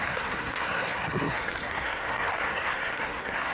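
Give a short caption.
Running footsteps of a person jogging behind three dogs pulling on a bungee line, with feet and paws striking the path in a steady patter.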